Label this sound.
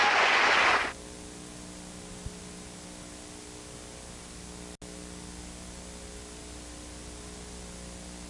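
audience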